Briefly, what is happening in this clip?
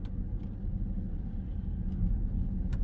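Road traffic: a low rumble of cars that swells and fades several times, with scattered sharp ticks throughout.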